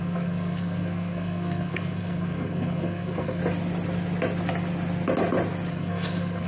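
Chicken and chopped tomatoes simmering and sizzling in a pot while a spatula stirs them, the tomatoes cooking down into a gravy. A pair of sharp knocks of the spatula against the pot comes about five seconds in, with a few lighter taps around it.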